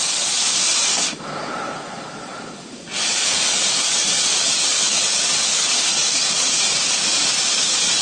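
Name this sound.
blowing through straw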